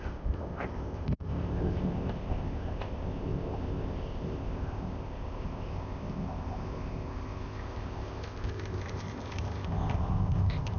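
Steady low outdoor rumble of distant road traffic. It drops out for an instant about a second in and gets louder about nine and a half seconds in.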